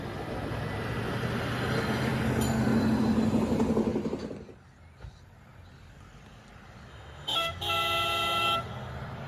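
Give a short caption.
Hi-rail utility vehicle travelling on the rails.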